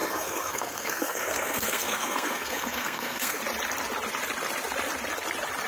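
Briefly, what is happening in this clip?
Stream water flowing and trickling steadily, with a few sharp clicks now and then.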